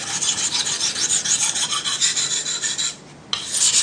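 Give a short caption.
A Case XX boning knife blade being stroked rapidly back and forth across a wet whetstone, a steady scraping hiss that stops briefly a few times between runs of strokes.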